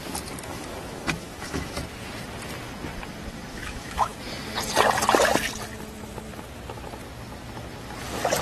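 Water splashing as a hooked pike thrashes at the surface and is steered into a landing net, the loudest splash about four and a half seconds in and another starting near the end, with a few faint knocks before.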